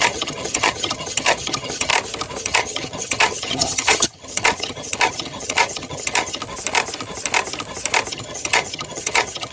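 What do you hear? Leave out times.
Circa-1908 Fairbanks Morse 4 hp Model T stationary engine running on its first run after being freed up.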